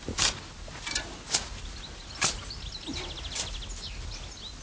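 A shovel blade digging into loose garden soil, about five sharp scraping strokes. Birds chirp behind it, with a quick trill after the middle.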